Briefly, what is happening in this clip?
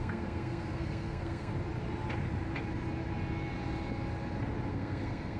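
Doosan crawler excavator's diesel engine running steadily under digging load, with a steady whine over it and a few sharp knocks as the bucket digs and loads dirt into a dump truck.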